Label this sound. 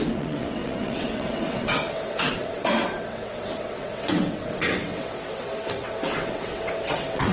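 lift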